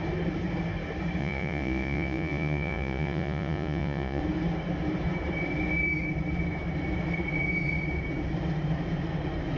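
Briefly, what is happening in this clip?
Empty steel ore wagons of a freight train rolling past at close range: a steady rumble of wheels on rail, with a high wheel squeal that comes and goes several times.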